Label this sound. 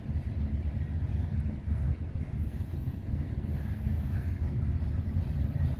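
freight train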